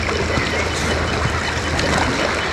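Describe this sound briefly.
River water running and trickling steadily.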